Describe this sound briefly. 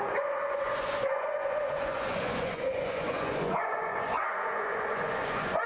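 A group of excited dogs yipping and whining almost without a break, with the occasional bark, in a tiled playroom.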